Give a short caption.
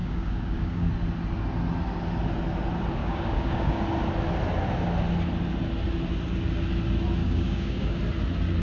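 Road traffic.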